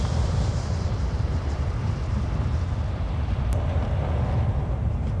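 An SUV driving, with a steady, loud, low rumble of road and engine noise and wind noise on the microphone.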